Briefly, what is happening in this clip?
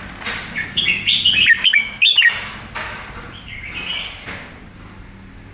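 Red-whiskered bulbul singing.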